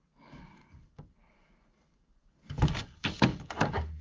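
A quick cluster of several knocks and thumps from about three seconds in, lasting about a second and a half: handling noise as the multimeter test probes are lifted and moved around on the workbench beside the circuit board.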